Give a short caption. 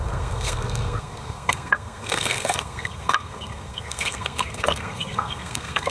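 Hatchet chopping and splitting kindling on a wooden chopping stump, with a piece of wood knocked against the hatchet to drive it through. Irregular sharp knocks of steel and wood on wood, with cracks as the pieces split.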